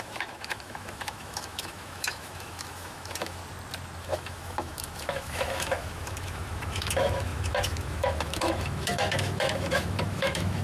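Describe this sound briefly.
Irregular clicks and taps of wires and plug connectors being handled and pushed through the generator's plastic housing.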